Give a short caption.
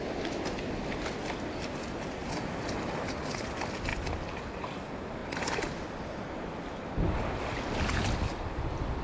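Small waves washing up the sand and wind on the microphone.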